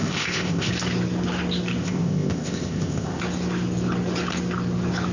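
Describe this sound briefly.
Dachshund puppy crunching dry kibble from its food bowl: faint, irregular little crunches over a low steady hum.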